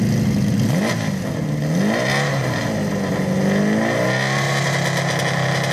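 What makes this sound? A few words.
car engine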